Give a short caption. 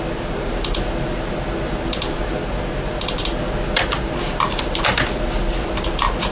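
Irregular light clicks from a computer mouse and keyboard, some single and some in quick little clusters, over a steady low electrical hum.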